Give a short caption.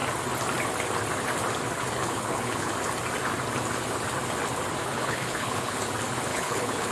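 Hot oil sizzling steadily with small crackles as a methi puri deep-fries in a kadhai.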